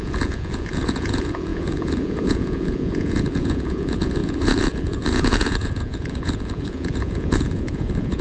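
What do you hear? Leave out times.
Wind buffeting the microphone and wheel rumble on asphalt during a ride along a city cycle path, with frequent short clatters as the wheels jolt over bumps.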